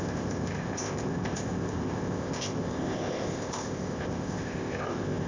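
Steady low room hum with a few sparse, sharp clicks of keyboard keys as a short word and an editor command are typed.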